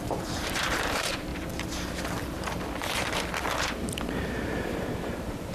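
Soft rustling of Bible pages being turned to Hebrews 13, a few brief crinkles over a steady low room hum.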